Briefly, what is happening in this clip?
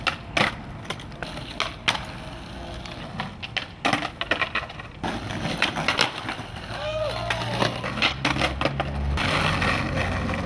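Skateboards rolling on rough asphalt, with repeated sharp clacks of tails popping and boards slapping down on landings and bails. Loud shouts and whoops break in.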